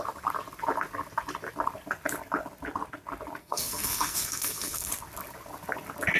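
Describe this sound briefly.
Hot oil crackling faintly around battered potato slices (aloo pakoras) deep-frying in a kadhai.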